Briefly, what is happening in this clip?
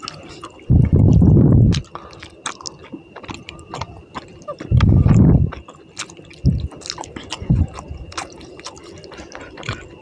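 Close-miked chewing of fish curry and rice eaten by hand, with many wet smacking clicks from the mouth. Four loud, short low thuds break in.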